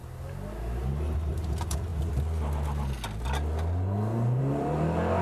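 2009 Honda Accord's engine accelerating hard from a launch, its pitch climbing, then dropping briefly at an upshift about two and a half seconds in before climbing again in the next gear.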